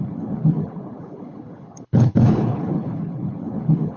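Large explosion from a strike on a military base: a loud low boom that rolls off in a long rumble, then, after a moment's break about one and a half seconds in, a second sudden boom that again fades in a rumble.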